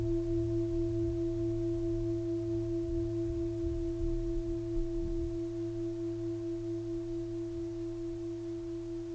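A faint singing bowl tone held steady and slowly dying away, with fainter overtones above it and a low hum beneath.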